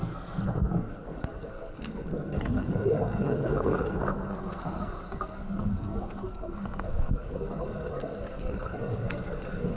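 Muffled underwater sound heard through an action camera's waterproof housing: a low, steady rush of water with scattered small clicks and knocks, and one louder gurgling burst about seven and a half seconds in. Cuts off abruptly just before the end.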